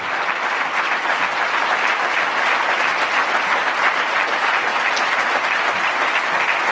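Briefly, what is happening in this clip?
Large audience applauding steadily.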